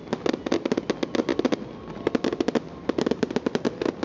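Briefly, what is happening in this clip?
Fireworks bursting.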